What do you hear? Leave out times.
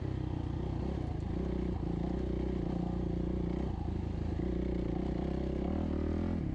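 Suzuki RMX450Z's single-cylinder four-stroke engine running as the dirt bike is ridden along a rough trail, its revs rising and falling with the throttle.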